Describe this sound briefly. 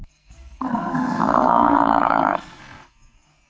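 African buffalo bull bellowing in distress while a lioness smothers its muzzle, its lower jaw left free to breathe and call.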